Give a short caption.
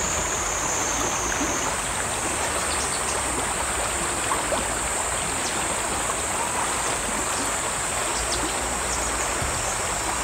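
Water rushing steadily over a shallow river riffle.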